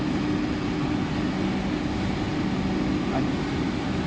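Steady hum of running electrical machinery: a low drone with two steady tones under an even rushing noise.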